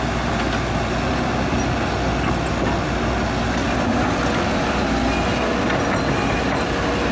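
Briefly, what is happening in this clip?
Caterpillar hydraulic excavator's diesel engine running steadily under load while it digs and swings.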